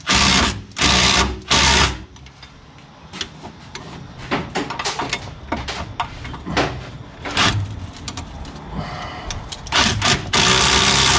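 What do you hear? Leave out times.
Handheld power tool run in short bursts: first about ten quick pulses.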